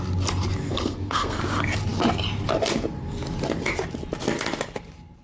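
Homemade slime squished and pressed by hand into a small plastic tub, making irregular little clicks and squelches; the sound fades to silence near the end.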